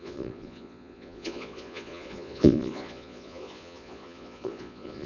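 Spin mop head swished in a plastic mop bucket full of water, with sloshing and a few knocks against the bucket, the loudest about halfway through. A rising whine starts at the very end as the mop goes into the spinner.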